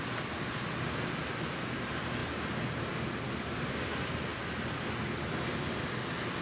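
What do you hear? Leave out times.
Steady rush of air over a glider's canopy during an aerotow takeoff and climb, with the low steady hum of the tow plane's engine beneath it.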